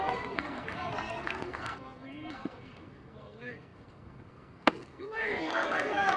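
A baseball bat striking a pitched ball: one sharp crack near the end, followed at once by excited shouting voices. Voices chatter before it.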